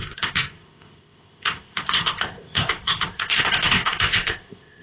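Typing on a computer keyboard: a few keystrokes at first, then after a short pause, quick runs of keystrokes that stop shortly before the end.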